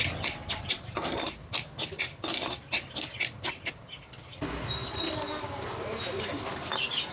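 A perforated metal skimmer scraping and clicking against an aluminium wok as it stirs dry sugar for caramelising, a quick run of sharp strokes that stops about three and a half seconds in. After that it is quieter, with one more click near the end.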